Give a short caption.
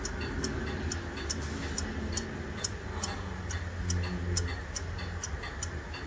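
Antique Japy Frères French mantel clock's eight-day pendulum movement ticking with a quick, even beat.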